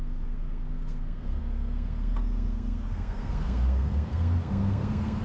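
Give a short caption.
Refuse truck engine running while driving, heard from inside the cab.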